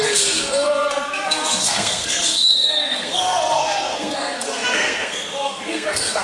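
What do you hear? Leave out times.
A basketball being dribbled on a hardwood gym floor during live play, mixed with players' voices calling out, all echoing in a large gym.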